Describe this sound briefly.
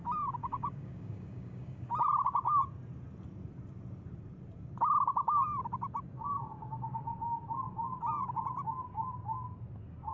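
Zebra dove (perkutut) singing.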